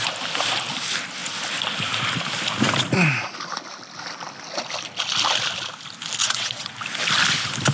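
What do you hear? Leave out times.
Water splashing and sloshing around a fishing kayak, with scattered sharp knocks and clicks.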